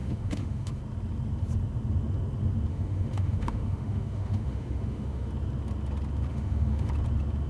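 Steady low rumble of a car's engine and road noise heard from inside the cabin while driving, with a few faint clicks.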